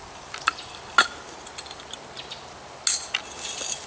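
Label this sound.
water splash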